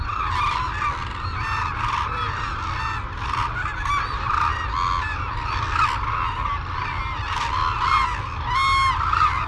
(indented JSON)
{
  "title": "Sho, Izumi, Kagoshima Prefecture, Japan - Crane soundscape ...",
  "date": "2008-02-18 08:30:00",
  "description": "Arasaki Crane Centre ... Izumi ... calls and flight calls from white naped cranes and hooded cranes ... cold windy sunny morning ... Telinga Pro DAT 5 to Sony Minidisk ... background noise ... wheezing whistles from young birds ...",
  "latitude": "32.10",
  "longitude": "130.27",
  "altitude": "3",
  "timezone": "Asia/Tokyo"
}